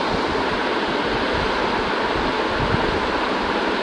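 Steady, even background hiss of room tone in a pause between spoken phrases.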